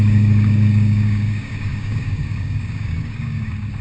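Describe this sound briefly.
2001 BMW M5's 4.9-litre V8 through a muffler-delete exhaust with a resonated Tubi X-pipe, accelerating hard through the gears. The engine note climbs in pitch and drops back at each upshift, several times.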